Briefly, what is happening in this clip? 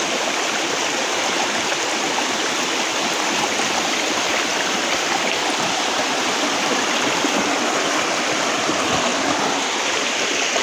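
Steady rushing of a stream flowing over rocks.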